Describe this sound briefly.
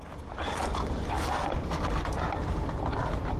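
Footsteps and gear clattering on wooden steps and walls as players climb a narrow wooden structure.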